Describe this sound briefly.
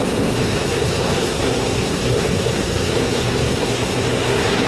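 Hurco VMX30U five-axis CNC machining centre running a machining cycle.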